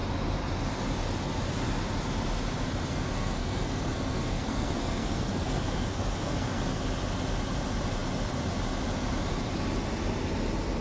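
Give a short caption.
Ultralight aircraft's engine and propeller droning steadily, heard inside the cockpit, over a constant rush of air.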